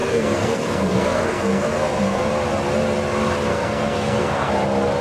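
Off-road trial vehicle's engine revving hard under load as it climbs a steep bank, its pitch rising and falling continuously.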